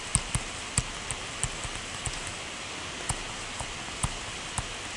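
A stylus tapping and clicking on a tablet screen during handwriting: light irregular taps, about two or three a second, over a steady background hiss.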